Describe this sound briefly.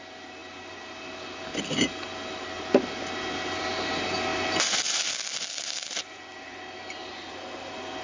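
Stick-electrode (MMA) welding arc burning as a fillet weld is laid on steel: an even hiss that is loud for stretches and drops abruptly several times.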